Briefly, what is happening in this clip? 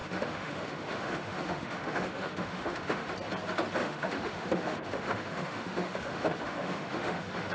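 Bosch Serie 4 VarioPerfect (WAN28280GB) washing machine in its rinse cycle.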